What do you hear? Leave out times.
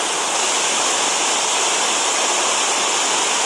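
Loud, steady rush of a mountain creek's whitewater cascading over boulders.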